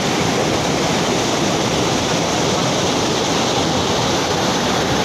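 Steady rush of a shallow stream flowing over stones.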